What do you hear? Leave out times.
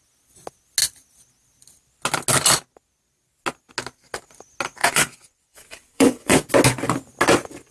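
Plastic toy food and toy kitchen pieces being handled, with irregular clicks, knocks and scrapes on a hard tabletop in bursts with short pauses. There are short ripping sounds as the cut-apart toy food is pulled apart at its hook-and-loop joins.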